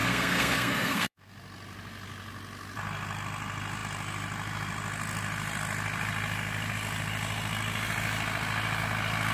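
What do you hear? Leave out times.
Hindustan tractor's diesel engine running steadily under load as it pulls a heavily loaded sugar cane trolley.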